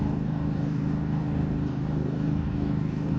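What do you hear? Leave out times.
Motor of a steampunk roadster running steadily as the car rolls slowly, an even low hum with no revving.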